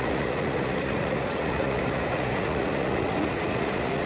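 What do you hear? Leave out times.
E5 series Shinkansen pulling away from the platform and gathering speed: a steady rush of running noise from the passing cars.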